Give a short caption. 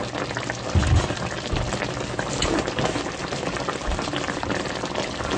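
Onion gravy with cube steaks simmering in a pan, bubbling and popping steadily.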